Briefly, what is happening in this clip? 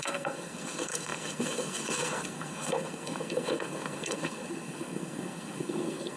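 Irregular clicks, taps and knocks of a chainsaw and a plastic fuel can being handled in the snow.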